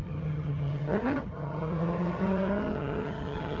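Remapped Yamaha MT-09's three-cylinder engine pulling under acceleration. Its pitch steps up about a quarter second in and briefly rises and falls about a second in, then climbs steadily.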